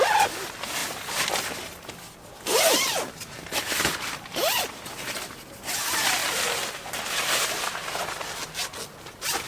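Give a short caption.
Fabric and mesh door panels of a Bunker Dome tent rustling and flapping in repeated irregular bursts as they are handled.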